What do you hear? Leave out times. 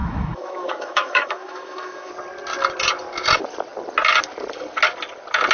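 Outdoor ambience with birds calling: a high chirp repeated many times over lower gliding calls.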